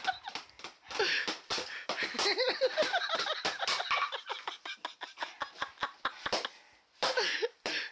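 Empty plastic bottles beaten as makeshift taiko sticks: rapid, uneven sharp whacks, mixed with shouting and laughter.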